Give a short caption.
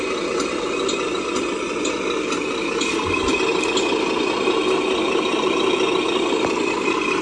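Radio-controlled Mercedes-Benz truck model running with a sound module's diesel engine sound.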